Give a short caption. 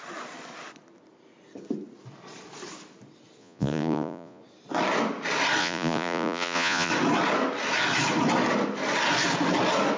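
Carbide-blade paint scraper drawn by hand across an old oak floor in quick repeated rasping strokes, taking off a rough old finish.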